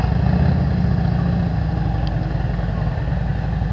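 Motorcycle engine running at low revs, a steady low rumble that picks up slightly just after the start.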